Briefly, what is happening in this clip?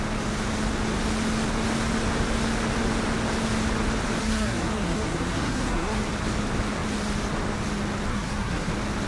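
The brushless electric motor and propeller of a Parkzone P-51D Mustang RC plane, heard from a camera on its canopy, running at a steady pitch under loud rushing air.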